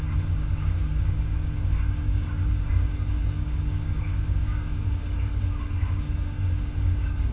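BMW Z3 engine idling steadily, then switched off about seven seconds in, its idle hum cutting out abruptly.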